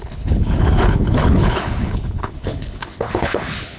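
Low rumble of handling and movement noise against the gear, then a rapid burst of four sharp paintball pops a little over three seconds in.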